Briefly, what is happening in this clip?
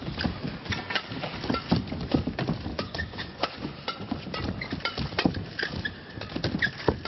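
Badminton doubles rally.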